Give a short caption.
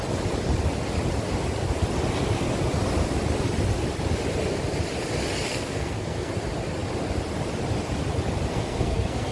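Ocean surf washing and breaking on rocks, mixed with strong wind buffeting the microphone.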